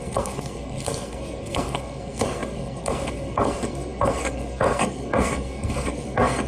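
Chef's knife chopping spring onions on a wooden cutting board: steady, evenly spaced knocks of the blade against the board, about one and a half a second.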